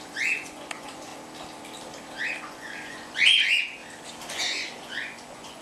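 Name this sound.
birds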